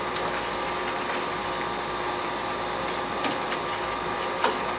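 Scattered light clicks of typing on a computer keyboard over a steady room hiss, with a sharper click near the end.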